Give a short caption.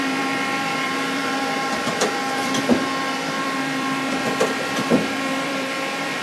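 Mori Seiki CL-153M CNC lathe running, a steady machine hum with several fixed whining tones, while its turret axis is jogged. Its slide moves quietly.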